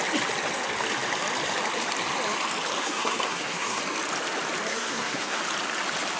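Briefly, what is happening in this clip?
Shallow rocky stream running over and between stones, a steady rush of water.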